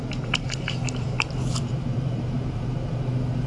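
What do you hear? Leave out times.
Steady low electrical hum with a light hiss from bench lab equipment.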